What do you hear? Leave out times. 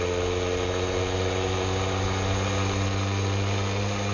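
Jawa Babetta moped's small single-cylinder two-stroke engine running under way, heard from the rider's seat.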